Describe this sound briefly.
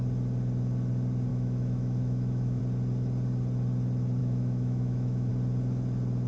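Single-engine light aircraft's propeller engine running with a steady drone, heard from inside the cockpit on final approach to land.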